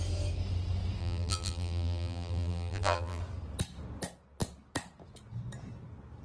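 A bench grinder motor hums as a steel hydraulic-jack part is ground against its wheel. About three and a half seconds in, a hammer strikes a steel pin and bracket resting on a steel block: about six sharp metallic taps, a third of a second or so apart.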